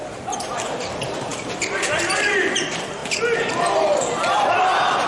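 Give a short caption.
Volleyball rally in a large indoor hall: several sharp smacks of the ball being hit, with players shouting calls to each other.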